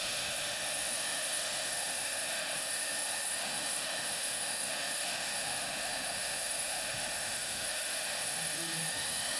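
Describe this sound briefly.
Turbine-powered superscale R/C model of a Lama SA 315B helicopter running at flight power, a Jakadofsky model turbine giving a steady high whine over the whirr of the rotors.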